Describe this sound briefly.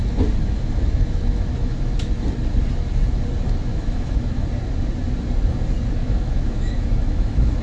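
Passenger train running at speed, heard from inside the car: a steady low rumble of wheels on the track with a constant rushing noise.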